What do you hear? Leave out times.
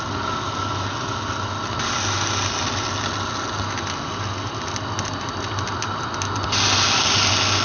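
Small rounds of pancake batter sizzling in a hot nonstick pan.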